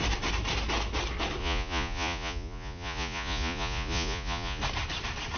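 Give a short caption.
Stiff plastic-bristled hand brush scrubbing a dirty spot on a fabric sofa armrest, bristles rasping on the upholstery in quick, short back-and-forth strokes.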